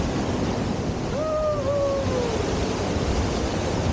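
Steady loud rush of moving water, with a short tone that glides down about one and a half seconds in.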